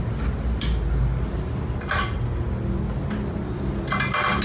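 Light clicks and clinks of small tools and items being handled on a repair bench: one about a second in, another about two seconds in, and a quick cluster near the end, over a steady low hum.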